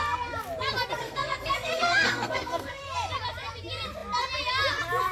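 A group of children's voices talking and calling out over one another while they play, with no one voice standing out.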